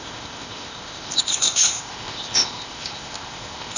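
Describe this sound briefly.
Small songbird chirping in two quick bursts of about four high notes each.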